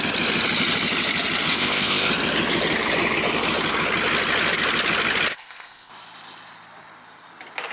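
Aircraft engine noise, loud and steady with a slow sweep as it passes, cut off abruptly about five seconds in; after it only faint outdoor ambience with two soft knocks near the end.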